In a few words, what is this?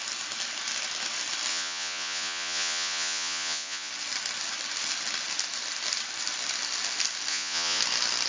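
welding arc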